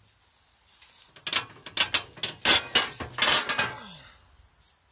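A metal camper entry step being worked by hand. A fast run of sharp metallic clicks and clatters starts about a second in and lasts roughly three seconds.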